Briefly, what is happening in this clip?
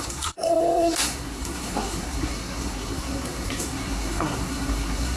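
Close-miked eating of saucy black bean noodles: wet slurping and chewing, with chopsticks and a spoon clinking against a glass bowl.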